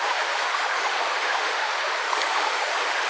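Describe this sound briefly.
A river flowing over a shallow stretch: a steady, even rush of running water, with a few faint ticks.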